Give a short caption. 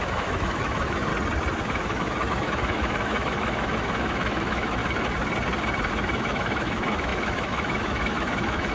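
Heavy goods lorry's diesel engine running at low revs close by.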